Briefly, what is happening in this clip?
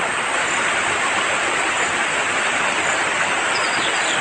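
A steady, even rushing noise that does not change.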